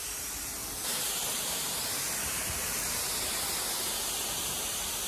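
Self-serve car wash high-pressure rinse wand, set at about 1100 to 1200 PSI, spraying water onto the concrete bay floor: a steady hiss of spray that turns louder about half a second in and drops off just before the end.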